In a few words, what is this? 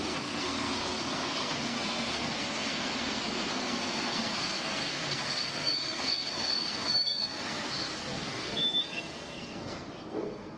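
metro train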